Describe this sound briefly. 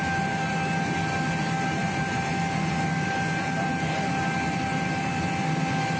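Fusheng SA37 rotary screw air compressor running steadily: an even, loud machine noise with a steady high-pitched whine on top.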